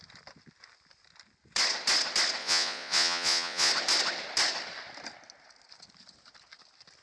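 Shotgun fired in a rapid string, about nine shots in under three seconds, starting nearly two seconds in. Echo trails off after the last shot.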